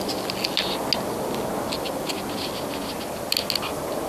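Scattered small sharp clicks and faint ticks over a steady low room hum: two distinct clicks about a second in, then a quick run of three or four near the end.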